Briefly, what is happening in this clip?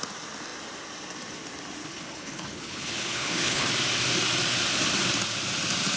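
N-gauge model train running on its track: wheels rattling with many small irregular clicks over the rail joints, with running noise underneath.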